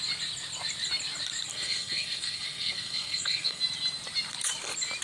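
Close-up eating sounds: two sharp, wet slurps near the end as a mouthful of noodles and papaya salad is sucked in. Underneath, a steady high insect drone and scattered bird chirps.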